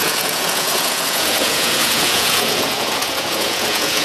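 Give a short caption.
N gauge model train running along the track, a steady mechanical whirr that goes on without a break.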